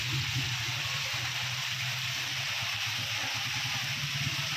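Small motorcycle engine running at low speed as the bike rides away, under the steady hiss of heavy rain. The engine sound stops abruptly near the end.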